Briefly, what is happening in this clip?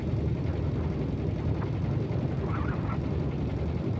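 A river passenger launch's engine running with a steady low drone, heard from on board.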